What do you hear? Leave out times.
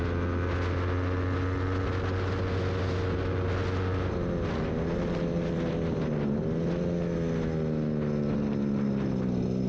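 Yamaha MT-15's single-cylinder engine running through an aftermarket Akrapovic exhaust with its dB killer removed, heard from the bike under way.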